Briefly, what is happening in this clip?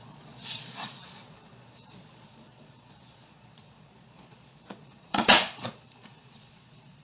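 Cardstock being slid and a plastic scoring tool drawn along the groove of a plastic punchboard.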